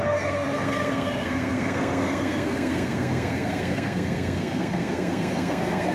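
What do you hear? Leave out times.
Freight train passing.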